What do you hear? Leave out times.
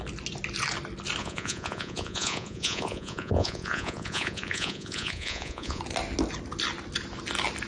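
Dogs crunching and chewing pieces of raw vegetable, a steady run of crisp bites.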